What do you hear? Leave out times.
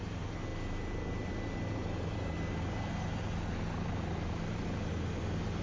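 Helicopter rotor and turbine engine running, heard from inside the cabin.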